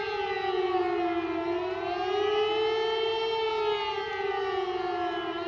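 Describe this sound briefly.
A siren wailing.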